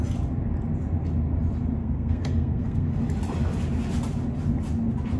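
Close-miked chewing of Mongolian beef and rice, with scattered soft wet mouth clicks and smacks over a steady low hum.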